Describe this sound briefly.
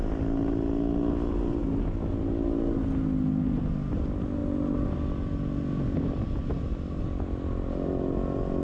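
Several Honda Grom mini motorcycles running together, their small single-cylinder engines overlapping and rising and falling in pitch as the riders accelerate and ease off.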